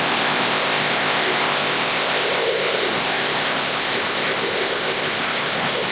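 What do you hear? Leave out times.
Steady rushing of a waterfall and the rocky stream rapids below it, a dense even hiss of falling and tumbling water.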